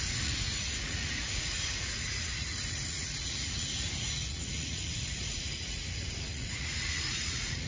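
Double-stack intermodal train's loaded well cars rolling past at close range: a steady rumble of steel wheels on rail under a high hiss, with a thin steady high tone above it.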